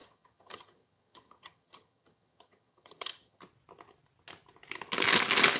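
Plastic freezer bag crinkling as it is handled and pressed, with the frozen tomato-sauce pieces inside shifting. Scattered small crackles at first, then a louder stretch of crinkling lasting about a second near the end.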